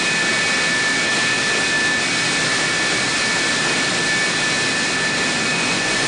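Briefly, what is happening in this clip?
Lockheed F-104 Starfighter's General Electric J79 turbojet during start-up.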